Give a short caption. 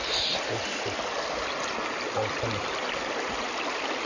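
Shallow stream running over rocks: a steady rush of water, with a few brief faint knocks.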